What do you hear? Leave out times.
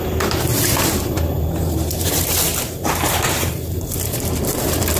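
Plastic packaging wrap crinkling and rustling in irregular handfuls as a new keyboard and mouse are unwrapped, with sharp crackles throughout.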